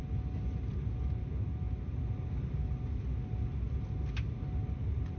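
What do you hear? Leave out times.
Boeing 737 cabin noise in flight during descent.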